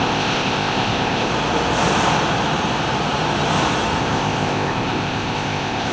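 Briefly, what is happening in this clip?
Steady running noise of workshop machinery on a factory floor.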